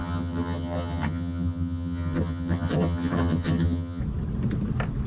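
Steady low rumble of wind and water around a small fishing boat on a lake, with a few sharp knocks and clicks about halfway through.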